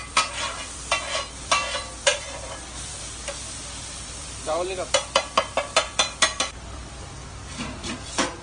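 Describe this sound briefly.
Butter and masala sizzling on a hot flat iron griddle (tawa), with a steady hiss.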